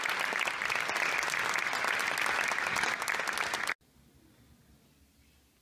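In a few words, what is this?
applause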